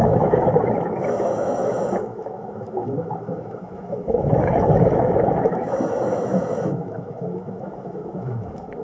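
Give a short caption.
Underwater recording of a diver breathing through a scuba regulator.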